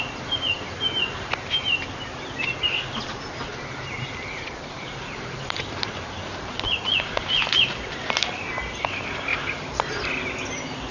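Tui singing faintly: runs of short, repeated chirping notes, with one sharp click about five and a half seconds in that is the loudest sound, and a few softer clicks after it.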